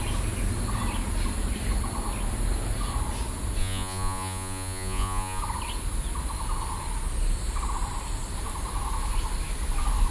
Birds singing, Binaural recordings, Sony PCM D50 + Soundman OKM II